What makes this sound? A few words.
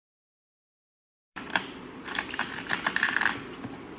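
toolbox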